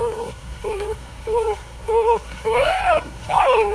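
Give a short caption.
Belgian Malinois x German Shepherd puppies whining.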